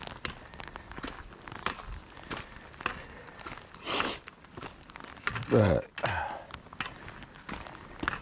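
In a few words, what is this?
footsteps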